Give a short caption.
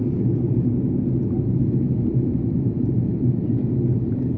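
Airliner cabin noise in flight: a steady, even low drone of jet engines and airflow, unchanging throughout.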